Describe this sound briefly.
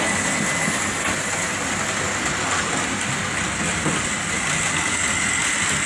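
Märklin H0 model train with an SBB Krokodil locomotive running on the layout: a steady rushing noise of wheels rolling on the metal track, with a sharp click or two.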